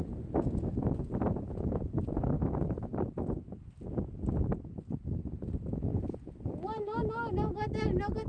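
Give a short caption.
Wind buffeting the phone's microphone, a loud rumble that swells and dips throughout, with scattered small clicks and knocks.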